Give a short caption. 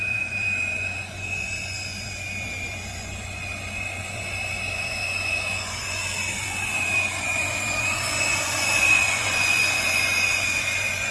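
Electric coaxial copter, a model of Starship, flying on its counter-rotating propellers: a loud, steady, high whine whose pitch wanders slightly.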